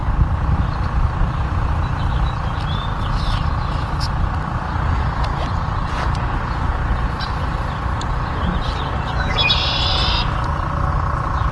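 Outdoor ambience: a low steady rumble with scattered bird chirps, a short trill about nine and a half seconds in, and a brief burst of noise about a second before the end.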